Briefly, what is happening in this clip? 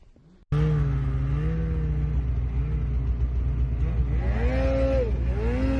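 Snowmobile engine revving up and down in repeated swells as the rider carves turns in deep snow, over a steady low wind rumble on the microphone.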